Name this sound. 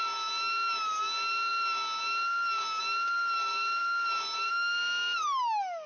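router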